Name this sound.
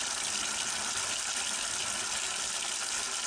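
water tap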